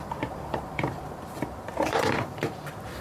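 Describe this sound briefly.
Hands handling small plastic bear-shaped containers: a few light clicks and taps.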